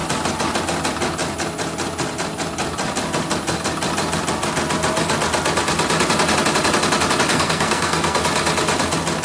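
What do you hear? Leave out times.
Portable computerized embroidery machine stitching with its covers off: a steady, rapid run of even needle-stroke clatter. It is a test run with a newly replaced rotary hook, and the machine runs smoothly with no skipped stitches.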